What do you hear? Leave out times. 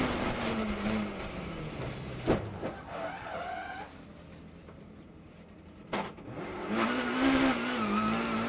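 BMW touring race car's engine heard from inside the cockpit, climbing in pitch and dropping back with each gear change.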